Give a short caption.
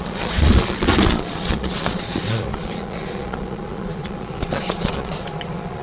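Cardboard laptop box being handled and opened: irregular knocks and taps of cardboard.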